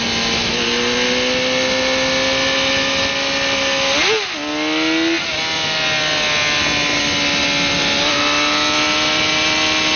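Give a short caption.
Motorcycle engine at racing speed, revs climbing hard on the straights and dropping away into corners.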